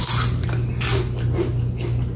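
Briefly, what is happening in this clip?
Hot Cheetos being bitten and chewed: a run of short, irregular crunches over a low steady hum.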